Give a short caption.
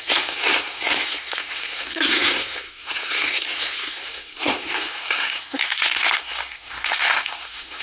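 A blade chopping into a banana plant's soft, fibrous trunk: irregular knocks, some single and some in quick runs, with rustling and tearing of banana leaves and stalk sheaths. Insects chirr steadily in the background.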